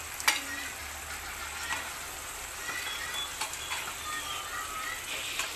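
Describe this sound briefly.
Ground pork and potato stew simmering and bubbling in a frying pan over a gas burner.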